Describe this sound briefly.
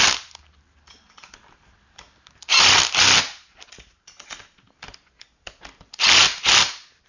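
Milwaukee M18 cordless impact driver hammering in short bursts, about eight brief trigger pulls, mostly in pairs, as it snugs the bolts of a door hinge.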